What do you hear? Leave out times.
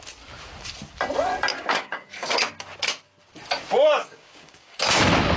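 Sounds of a 105 mm howitzer crew at work.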